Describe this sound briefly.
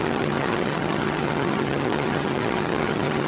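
Five-segment Space Launch System solid rocket booster firing in a static test, a continuous deep rumbling roar of exhaust.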